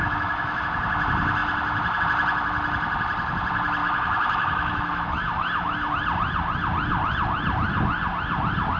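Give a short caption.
Emergency vehicle siren over traffic noise.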